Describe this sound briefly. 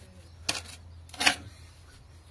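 Metal shovel blade driven into stony, rubble-filled soil.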